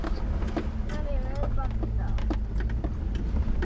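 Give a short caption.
Land Rover Discovery II's V8 running at a slow crawl, heard from inside the cab, with frequent knocks and rattles as the truck works over a rocky trail.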